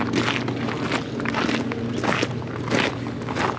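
Footsteps crunching on gravel, about two steps a second, with a faint steady low hum underneath.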